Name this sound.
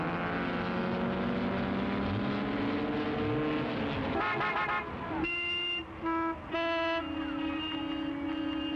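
race car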